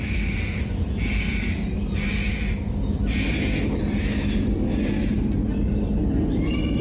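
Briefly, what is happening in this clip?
Several birds calling and chirping, short calls repeated over and over, over a steady low background rumble.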